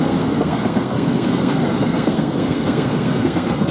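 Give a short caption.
Freight train of container wagons rolling past at steady speed: a continuous, even rumble of steel wheels on the rails, with no horn or engine note standing out.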